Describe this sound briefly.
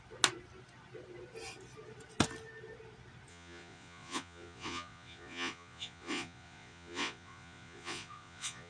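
Someone biting and chewing a raw carrot.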